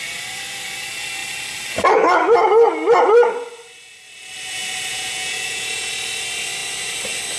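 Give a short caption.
Siberian husky barking in several loud bouts, the later ones short single barks. Between the barks runs the steady high whine of a small remote-control toy helicopter's electric motors and rotors.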